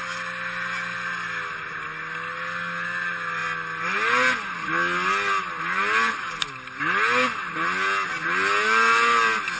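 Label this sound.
snowmobile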